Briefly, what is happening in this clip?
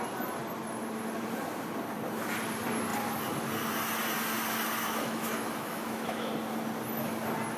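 Factory-floor machinery din: a steady hum under a wash of noise.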